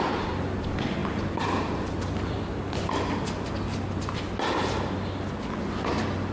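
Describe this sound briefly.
Tennis rally.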